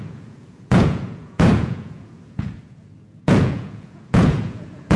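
Aerial fireworks bursting in quick succession: six loud bangs, about one every 0.8 s, each trailing off in a rolling echo, the third one weaker than the rest.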